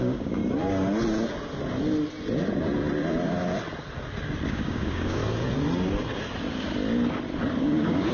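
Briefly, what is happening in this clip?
Motocross bike engine revving up and down over and over as the throttle is opened and shut, its pitch rising and falling, heard close up from the rider's helmet.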